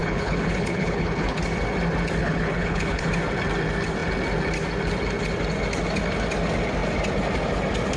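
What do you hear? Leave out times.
Antique John Deere Wide Tread tractor's two-cylinder engine running steadily under belt load, with a regular beat of exhaust pulses, driving a flat-belt corn sheller.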